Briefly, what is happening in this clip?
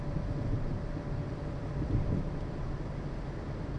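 Car cabin noise while driving: a steady low rumble of engine and tyres on the road, with a faint steady whine above it. A few brief bumps stand out.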